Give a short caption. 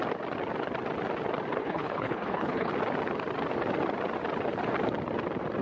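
Arno Silence Force table fan running at its top speed: a steady rush of blown air with a faint steady hum in it.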